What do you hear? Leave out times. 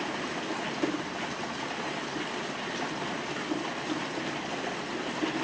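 Steady rain falling outside, an even wash of patter and running water, with a few sharper taps standing out.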